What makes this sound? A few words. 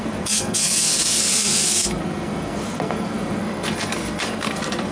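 spray paint can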